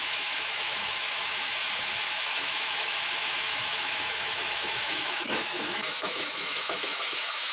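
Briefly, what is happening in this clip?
A masala paste of ginger, garlic, onion, cumin and chili sizzling in oil in a steel kadai, stirred with a metal spatula. The frying hiss is steady, and the spatula gives a few sharp scrapes and knocks against the pan.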